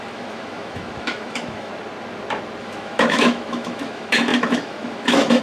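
Plastic bowl of a Ninja food processor clattering against its motor base as it is set back on and locked in place. A few light clicks, then three loud clacks in the second half and a last one at the end.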